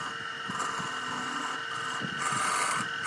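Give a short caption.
Electric wood lathe running with a steady whine while a turning chisel cuts into the spinning wood, a rasping scrape in repeated passes.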